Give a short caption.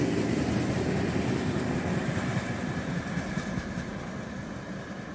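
A freight train of hopper wagons behind an electric locomotive passing close by on the track, its wheels running loud and steady on the rails.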